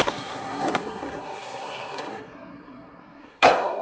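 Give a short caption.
Skateboard wheels rolling over concrete, broken by several sharp cracks of the board popping and landing.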